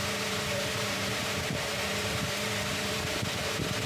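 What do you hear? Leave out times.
Electric standing fan running steadily: an even whir of air over a low motor hum, with a few faint taps scattered through.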